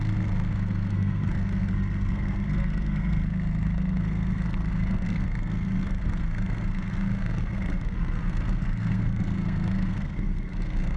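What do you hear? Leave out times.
BMW R1200GS boxer-twin engine running while the motorcycle is ridden: a steady, loud low drone whose pitch shifts slightly with the throttle.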